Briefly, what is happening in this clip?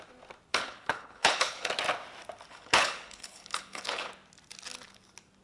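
Clear plastic blister tray and small plastic bags being handled. Irregular crinkling and crackling comes with many sharp clicks and snaps as figure parts are worked out of the tray.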